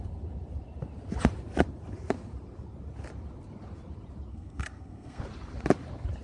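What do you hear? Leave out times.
Footsteps and knocks from handling a phone while walking, scattered and irregular, over a low steady rumble of wind on the microphone.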